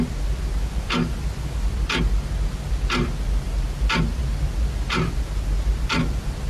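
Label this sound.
clock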